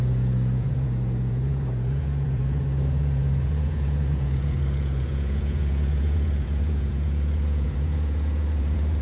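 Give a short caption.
A motor vehicle's engine running steadily, heard from on board while it drives along a dirt track.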